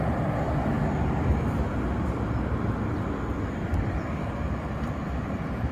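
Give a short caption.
Road traffic on a wide main road.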